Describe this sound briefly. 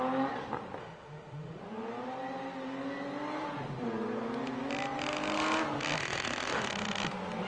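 Historic rally car engines, a BMW E30 among them, revving hard and dropping back again and again as the cars accelerate, brake and turn through tight corners, with tyres squealing at times.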